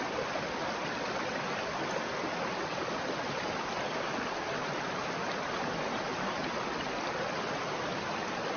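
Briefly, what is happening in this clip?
A small mountain stream rushing steadily over rocks and little cascades.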